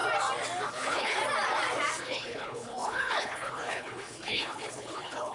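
A roomful of children's voices chattering and exclaiming over one another, several high voices overlapping at once.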